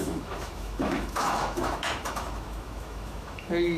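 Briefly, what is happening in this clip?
A vacuum cleaner being handled and set up, with several sharp knocks and clatters of its hose and wand; the motor is not running.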